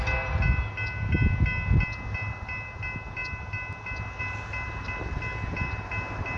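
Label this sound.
crossing bell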